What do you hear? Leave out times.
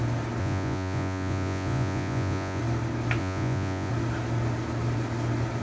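A steady low machine hum that holds even throughout.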